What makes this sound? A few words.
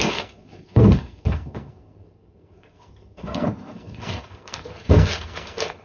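wrapping paper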